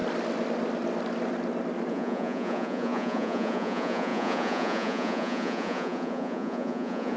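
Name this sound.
motorboat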